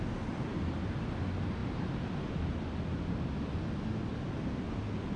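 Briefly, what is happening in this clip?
Ocean surf from a big swell breaking and washing up the beach, mixed with strong onshore wind buffeting the microphone. A steady, even rushing noise, heaviest at the low end.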